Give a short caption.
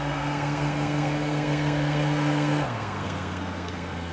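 Scooter engine idling.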